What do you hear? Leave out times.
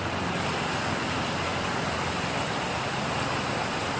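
River water spilling over a low weir, a steady, even rushing noise.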